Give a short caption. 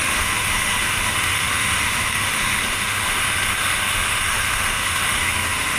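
Dirt bike engine running under way on a rough rocky trail, heard from a helmet-mounted camera, with wind and clatter over the microphone.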